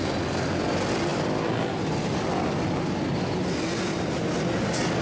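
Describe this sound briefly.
Loud, steady engine noise from motor vehicles, holding at a constant level with a low hum underneath.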